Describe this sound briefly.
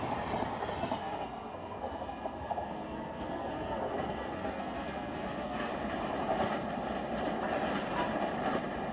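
LHB passenger coaches of an express train running past at speed: a steady rush of wheel and rail noise with rhythmic clickety-clack as the wheels cross rail joints.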